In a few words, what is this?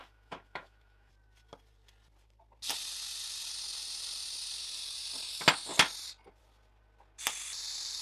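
TIG welder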